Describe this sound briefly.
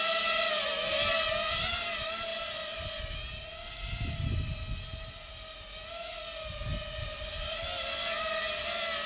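FPV quadcopter with MT2204 2300 kV motors on a 4S battery, hovering and drifting while carrying a Blackmagic Micro Cinema Camera.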